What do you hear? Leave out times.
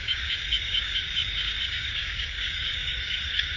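Night chorus of frogs and insects.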